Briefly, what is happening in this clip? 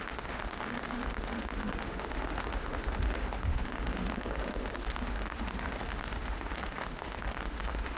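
Rain falling, with many irregular raindrop ticks over a steady hiss.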